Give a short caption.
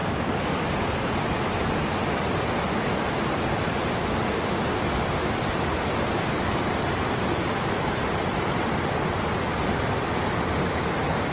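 Spring-fed stream rushing over rocks and small ledges in whitewater rapids: a loud, steady wash of water noise.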